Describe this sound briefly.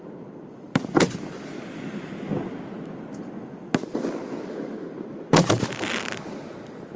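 Aerial firework display shells bursting overhead, heard close up from the firing site.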